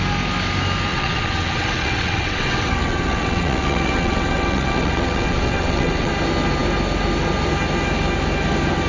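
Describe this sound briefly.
Fiat 480 tractor's diesel engine running steadily, powering a belt-driven wheat thresher, with a regular low pulsing beat under a steady mechanical whine.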